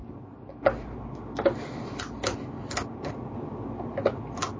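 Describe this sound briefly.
Small magnetic balls clicking and snapping together as they are set in place, in uneven runs of sharp clicks.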